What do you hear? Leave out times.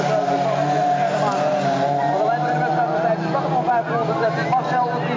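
Several autocross cars racing on a dirt track, their engines revving hard together, pitches rising and falling as they accelerate, shift and corner.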